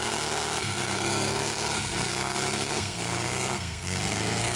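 Dune buggy's engine revving hard under load as it climbs a soft sand slope. The revs rise and then drop back about once a second, again and again.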